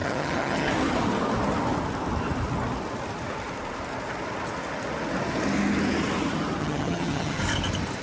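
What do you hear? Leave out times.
Street traffic noise, with cars passing in several slow swells of sound.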